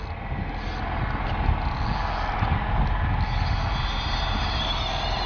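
Spinning fishing reel being cranked to bring a hooked fish up to the boat, its gears whirring over a steady hiss, with a higher whine joining a little past halfway.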